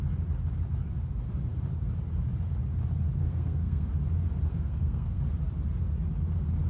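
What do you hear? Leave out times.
Steady low rumble inside a Caltrain Gallery passenger car running at speed, its wheels rolling on the rails.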